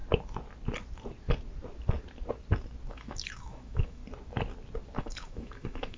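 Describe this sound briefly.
Close-miked chewing of a nut-filled financier: the nut pieces crackle and crunch between the teeth in quick irregular bites, with soft wet mouth sounds in between.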